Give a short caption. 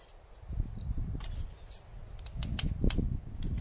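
Metal spoon scraping and clinking against a small stainless steel pot while stirring soup.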